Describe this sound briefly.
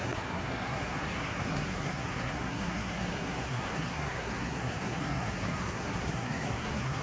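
Heavy rain pouring steadily onto flood water, with a low steady hum underneath.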